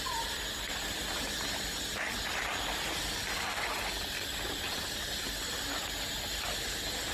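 A few short rustles and crunches of dry leaves and gravel under a young monkey's steps as it forages, the loudest a little over two seconds in, over a steady outdoor hiss.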